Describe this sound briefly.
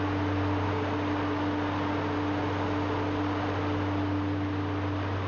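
Steady machinery noise in a ship's well deck, with a constant hum throughout.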